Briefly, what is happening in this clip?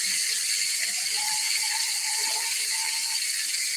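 Whole chicken deep-frying in oil: a steady sizzle of bubbling hot oil.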